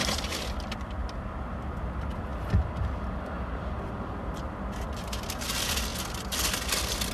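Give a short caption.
Cars passing on the road one after another, three swelling and fading rushes of tyre noise heard from inside a parked car, over a low steady rumble.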